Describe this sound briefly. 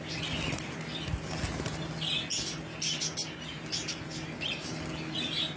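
A flock of caged budgerigars chattering in many quick, high chirps, with wings flapping as they scramble about the cage wire.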